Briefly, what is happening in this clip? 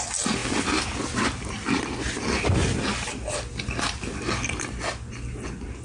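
A person chewing a mouthful of saltine cracker topped with a sardine.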